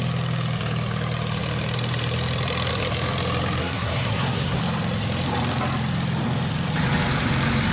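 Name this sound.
tractor engine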